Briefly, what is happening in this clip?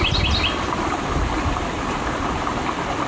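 Steady running water of a small stream.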